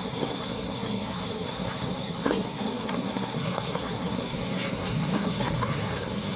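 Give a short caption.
Seblak soup simmering in a metal camping pot on a portable gas stove: a steady burner hiss with many small bubbling pops. A wooden spoon stirs and scrapes in the pot and knocks against it a few times.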